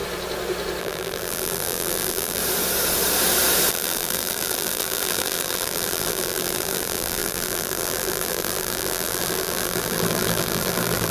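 Vertical milling machine's spindle running steadily while a 3/8-inch end mill plunges a groove, with a mist-coolant nozzle hissing, loudest from about one and a half to five and a half seconds in. The spindle is in the wrong gear range; the machinist notes right afterwards that it didn't sound quite right.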